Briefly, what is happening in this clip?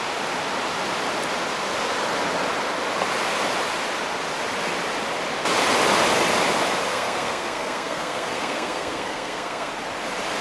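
Sea waves breaking and washing up a sandy, pebbly beach.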